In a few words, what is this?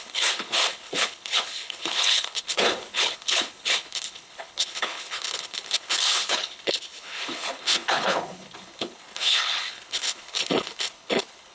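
kitchen utensils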